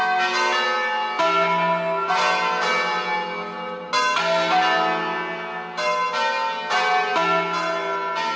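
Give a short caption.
Peal of five Ambrosian-system church bells tuned E, F♯, G♯, A and B, swung full circle so that they strike again and again in overlapping strokes, each stroke ringing on as the next comes in.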